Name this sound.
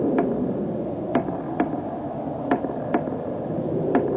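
noise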